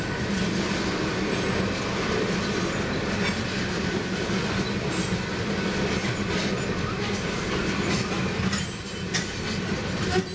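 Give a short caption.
Freight train tank cars rolling past: a steady, loud rumble of steel wheels on rail with intermittent clicks as the wheels cross rail joints.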